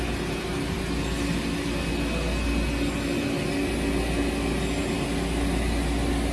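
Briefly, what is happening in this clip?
Tsugami SS327-5AX CNC Swiss-type lathe running a cutting cycle with coolant flowing, heard as steady machine-shop running noise with a low rumble.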